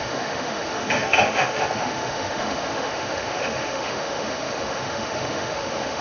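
Milling machine running steadily with a tapping drill for 1/8 BSP being started into a duplex stainless boiler wrapper. There is a short rattling clatter about a second in.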